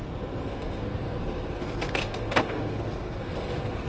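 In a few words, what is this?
skateboard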